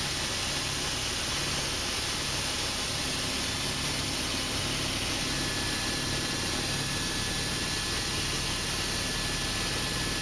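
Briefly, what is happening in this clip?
Helicopter cabin noise in flight: the steady drone of the engine and rotors.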